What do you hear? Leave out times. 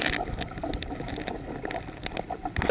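Underwater gurgling of scuba divers' exhaled regulator bubbles, heard through a submerged camera.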